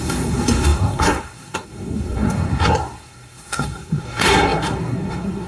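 Kitchen drawers sliding open and shut: two stretches of rumbling slide with small clicks, and one sharp knock about four seconds in.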